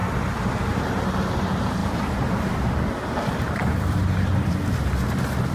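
City street ambience: a steady low hum of vehicle traffic under general street noise, with one short sharp click about three and a half seconds in.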